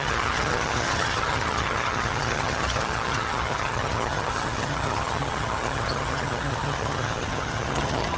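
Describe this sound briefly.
HO scale model trains running on the layout's track: a steady whir of the motors and rumble of the wheels on the rails.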